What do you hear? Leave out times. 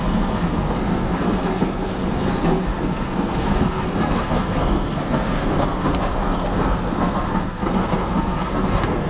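Passenger coaches of a steam-hauled train rolling slowly past on curved track, their wheels clacking over rail joints and points under a steady rumble.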